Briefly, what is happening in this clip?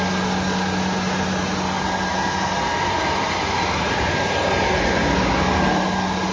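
Carpet extraction machine's vacuum motor running steadily with a constant hum.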